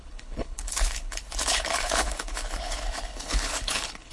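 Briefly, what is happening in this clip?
Foil wrappers of 2017 Donruss Optic baseball card packs being torn open and crinkled, in repeated short bursts.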